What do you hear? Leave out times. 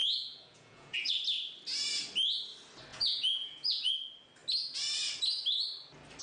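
Golden-fronted leafbird singing.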